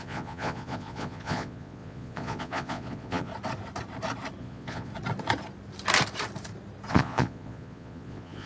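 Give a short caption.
Short, repeated scraping strokes of a small hand scraper on the edges of a painted ornamental frame, with a few brief pauses, distressing the paint so the dark base coat comes through.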